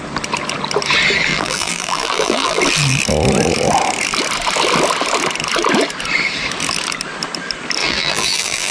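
Water splashing and sloshing with irregular knocks and rustles, a louder splash about eight seconds in: a hooked mandarin fish being brought in on a lure.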